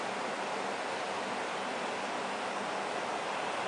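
Steady fizzing rush of aquarium air stones bubbling, with a faint low hum underneath.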